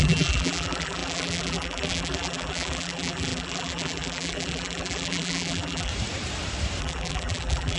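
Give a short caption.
Heavy rain falling on a wet road, a steady hiss.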